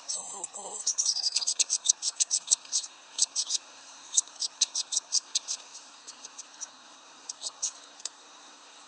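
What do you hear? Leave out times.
Small birds pecking and cracking sunflower seeds on a wooden feeder perch.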